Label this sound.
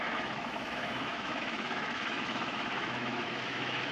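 helicopter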